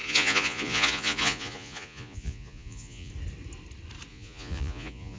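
Crinkling, crackling handling noise: a dense run of small sharp clicks for about two seconds, then scattered clicks and a low thump about four and a half seconds in.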